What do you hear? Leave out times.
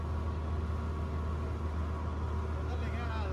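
Combine harvester's diesel engine running under way on the road, a steady low drone heard from the driver's seat.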